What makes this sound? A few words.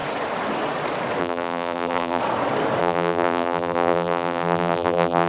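stream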